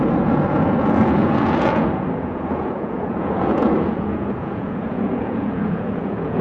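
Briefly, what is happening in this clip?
Jet engine noise from a twin-engine fighter flying thrust-vectoring manoeuvres.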